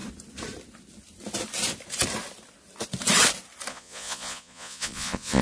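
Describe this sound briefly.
Kittens scrabbling and tussling on newspaper and cardboard: irregular rustling, scraping and soft thumps.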